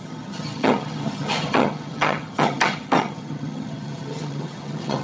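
Stainless steel milk pitcher knocked on the counter seven times, the knocks coming closer together, to settle the bubbles in freshly steamed milk before a latte-art pour.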